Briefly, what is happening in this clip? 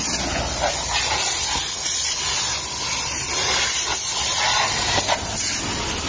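High-pressure water jet from a pressure washer nozzle hissing steadily as it sprays and splatters against a motorcycle's body, engine and front wheel.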